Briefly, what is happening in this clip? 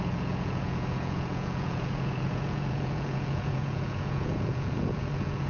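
John Deere 5310 tractor's three-cylinder diesel engine running.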